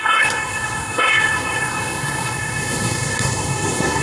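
Two short toots of a vehicle horn, the second shorter, followed by steady low background noise.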